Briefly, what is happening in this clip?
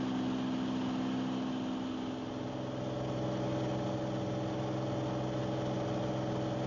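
Cirrus SR22's six-cylinder piston engine and propeller droning steadily in cruise, heard from inside the cabin.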